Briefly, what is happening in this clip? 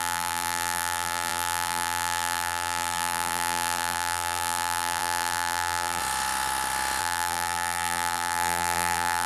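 Makita 12-volt brushless impact driver hammering steadily under heavy load as it drives a 6-inch, half-inch lag screw into a log round.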